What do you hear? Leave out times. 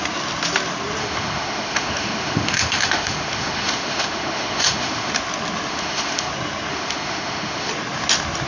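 Scattered light clicks and taps of fingers handling the plastic underside of a toy RC car.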